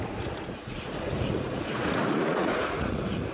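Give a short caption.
Wind on the microphone and small waves washing in shallow sea water.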